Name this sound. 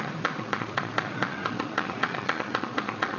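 push button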